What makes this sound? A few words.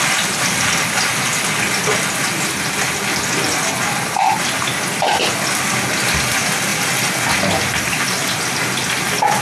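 frying food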